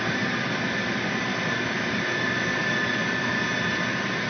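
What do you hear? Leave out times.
Electric meat grinder starting up and running steadily with a motor whine while grinding partly frozen thick-cut bacon through its plate.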